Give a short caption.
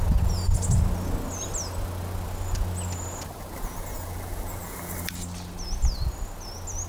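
Small woodland birds singing, with many short high chirps and trills, over a low rumble and uneven thumps on the microphone.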